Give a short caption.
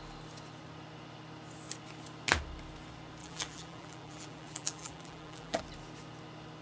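Trading cards and plastic card sleeves being handled on a tabletop: scattered light clicks and rustles.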